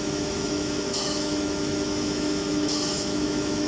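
ATC CNC router's spindle running with a steady whine over the hiss of its dust-extraction suction, as it machines a sheet. Short bursts of sharper, higher hiss come about every second and a half, twice.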